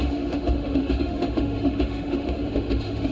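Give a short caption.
Railroad speeder (track motorcar) running along the rails, its small engine going steadily with a low rumble and no change in speed.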